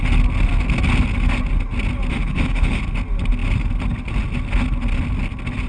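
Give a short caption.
Steady engine and wind noise of a moving vehicle cruising on a paved highway, heard from a camera mounted on it.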